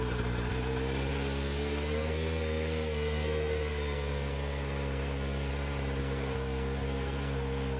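Kawasaki Z900's inline-four idling just after a cold start, with the stock muffler removed so it runs on the open link pipe. The idle rises slightly about two and a half seconds in and settles back to a steady idle.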